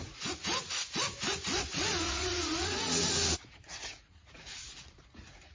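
Small grinder with a wire cup brush scrubbing rust off a steel part: a string of short bursts, then a steady run of about a second and a half with a wavering whine, cut off abruptly about three and a half seconds in. After that, only faint rubbing as a rag wipes the part.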